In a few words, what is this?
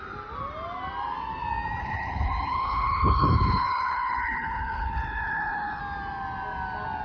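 siren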